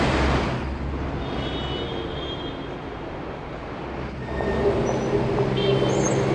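City street ambience: a steady wash of traffic noise with a low rumble. It eases after about a second and grows louder again about four and a half seconds in, with a few faint high squeals.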